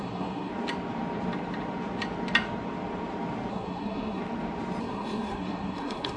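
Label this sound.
lathe duplicator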